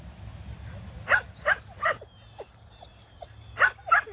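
Herding dog barking in short sharp barks: three quick barks about a second in, then two more near the end, with faint high chirps between them.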